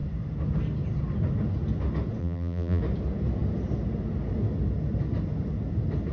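Tram running along the line, heard from inside the car: a steady low rumble of wheels on the rails and the running gear.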